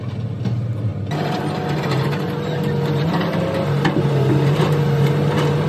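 A steady mechanical hum whose pitch wavers slightly, with a few light metallic clicks from a spanner working a fitting on a road roller's frame. The sound changes abruptly about a second in.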